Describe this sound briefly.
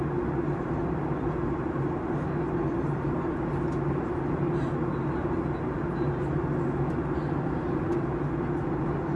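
Steady cabin noise of a jet airliner in flight, heard inside the cabin: an even rush of air and engine noise over a constant low hum that does not change.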